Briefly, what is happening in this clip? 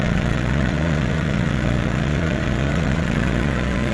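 An engine running steadily at a constant idle, with an even hum that holds throughout.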